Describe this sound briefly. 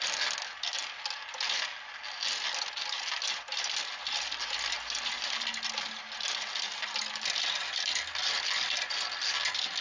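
Small balls rolling and clattering through plastic marble-run tracks and paddle wheels: a dense, continuous run of clicks and rattles.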